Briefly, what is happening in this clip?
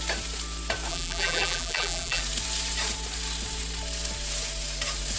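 Sliced onions sizzling in oil in a cast iron pan on high heat. A spatula scrapes and turns them over and over.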